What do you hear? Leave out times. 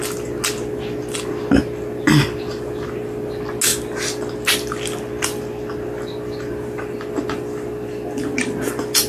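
Close-miked eating by hand: wet chewing and lip smacks on a mouthful of rice and curry.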